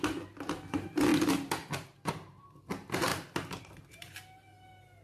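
Aluminium pressure cooker lid being set on the pot and locked shut: several bursts of metal clanks and clicks.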